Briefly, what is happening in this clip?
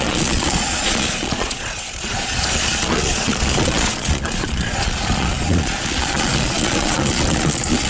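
Mountain bike descending a steep dirt trail at speed: tyres rolling over dirt, with the chain and frame rattling and knocking over bumps.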